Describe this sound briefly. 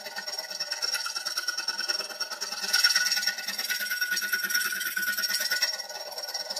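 Rust being abraded off an old steel wrench, a continuous rubbing and rasping of abrasive on metal.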